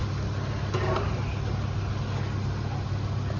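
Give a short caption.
Pancakes sizzling softly in a non-stick frying pan while a plastic slotted spatula is slid under them and flips them.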